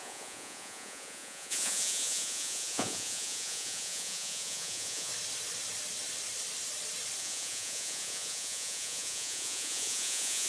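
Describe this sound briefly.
Kitchen tap running water into a coffee maker's glass carafe at the sink, a steady rush that rises and falls in level a few times.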